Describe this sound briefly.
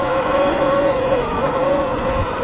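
Stock 2022 Sur Ron X electric dirt bike's motor whining steadily under load as it climbs a steep hill.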